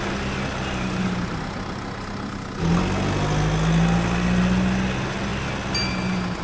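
Small electric motor of a homemade radio-controlled toy tractor running with a steady low hum; it eases off about a second in and picks up again about two and a half seconds in, rising in pitch as it speeds up. A short high chime sounds near the end.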